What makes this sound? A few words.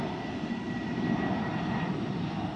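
jet airliner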